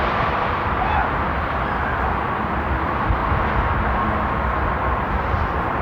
Soundscapes > Urban
Urban City Ambience (Highway, Plane overhead)
cars driving past a nearby highway, a plane flies overhead to a major airport.
cars, city, field-recording, highway, road, street, traffic